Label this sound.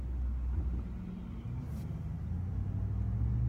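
pickup truck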